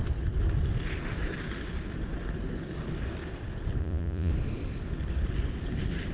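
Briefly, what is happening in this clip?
Wind rushing over the microphone of a moving e-bike, a steady low rush with slow surges and no clear engine or motor tone.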